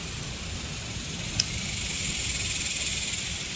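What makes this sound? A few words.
insects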